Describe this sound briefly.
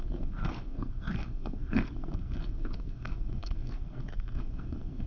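Crunchy food being bitten and chewed close to the microphone: a continuous, irregular run of crisp crunches.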